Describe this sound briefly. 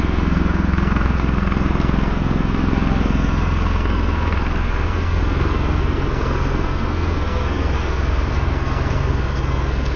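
Steady low drone of an aircraft in flight, a deep engine and rotor hum with a faint wash of crowd voices underneath.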